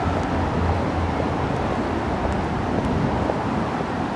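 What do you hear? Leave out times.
Steady city street traffic noise, an even hum of passing vehicles, with a few faint clicks over it.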